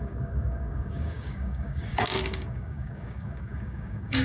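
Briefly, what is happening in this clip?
Golf clubs knocking and clicking against each other as they are handled.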